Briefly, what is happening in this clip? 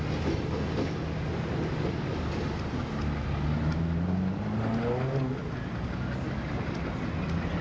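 MLW diesel-electric locomotive hauling a freight train away.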